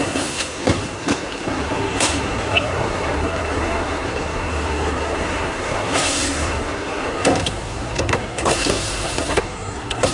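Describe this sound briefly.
Automated factory machinery running.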